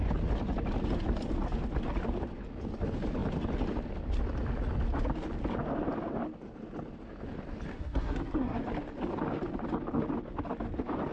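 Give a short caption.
Wind buffeting the microphone of a camera on a moving mountain bike, with the bike rattling and tyres crunching over rough trail in many quick clicks and knocks.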